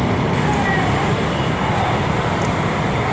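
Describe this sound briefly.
Busy street traffic dominated by motor scooters idling and moving past close by, a continuous engine hum, with indistinct voices of people nearby.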